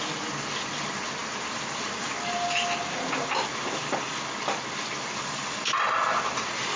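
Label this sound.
spatula stirring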